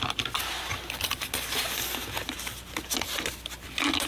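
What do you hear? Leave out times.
Handling noise from an Elmo 8-V 8 mm cine camera as its back cover is taken off and its film spools are lifted out and fitted: irregular clicks, knocks and rustling, with several sharp clicks standing out.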